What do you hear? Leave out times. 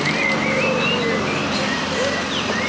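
Small birds chirping now and then over a steady background hush, with a few faint clicks scattered through.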